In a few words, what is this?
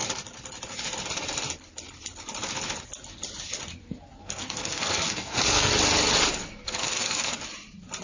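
sewing machine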